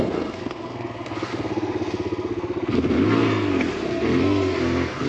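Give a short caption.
Big-bore Kawasaki KLX single-cylinder four-stroke dirt bike (170 cc kit, BBR exhaust) running under the rider, its revs rising and falling over and over as the throttle is worked over rough trail.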